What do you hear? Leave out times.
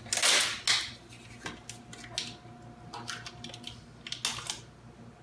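Clear packing tape being peeled off a laminate countertop's freshly glued edge banding: a series of short, sharp rips at irregular intervals.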